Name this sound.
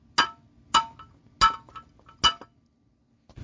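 sledgehammer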